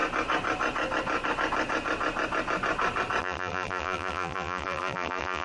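Spirit box (ghost box) sweeping through radio stations, giving a fast, even chopping of static several times a second.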